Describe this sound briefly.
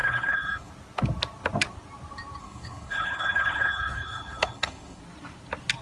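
Cisco CP-8945 IP desk phone playing a ringtone preview through its speaker.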